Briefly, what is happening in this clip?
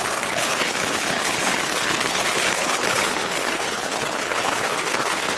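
A long string of firecrackers going off in one continuous, dense crackle.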